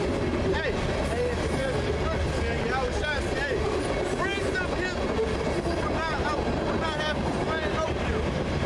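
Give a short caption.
Indistinct men's voices talking over a steady low rumble that never lets up.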